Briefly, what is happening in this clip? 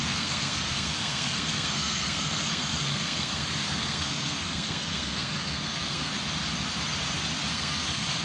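Long freight train of open-top wagons running past at speed: a loud, steady rumble of wheels on the rails.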